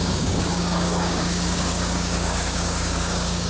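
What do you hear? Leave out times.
Gas-engine pressure washer (Black Max) running steadily under load.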